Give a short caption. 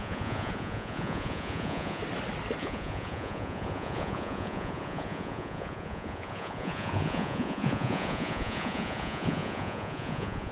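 Shallow seawater sloshing and lapping around a wader's legs, with wind noise on the microphone.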